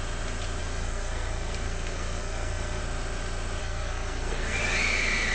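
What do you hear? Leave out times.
JR West 223 series electric train standing at the platform, humming steadily.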